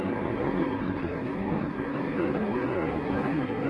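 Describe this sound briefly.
Steady road and tyre noise of a 2020 Hyundai Tucson cruising on the interstate, an even rumble with a faint steady high whine and no changes.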